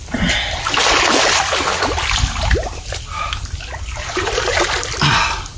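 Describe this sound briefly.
Soft, intermittent splashing and trickling of shallow lake water around hands and a caught wels catfish held in the water to revive it.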